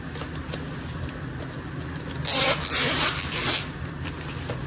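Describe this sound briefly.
Paper banknotes being handled and slid into a cash envelope: short rustling, scraping sounds.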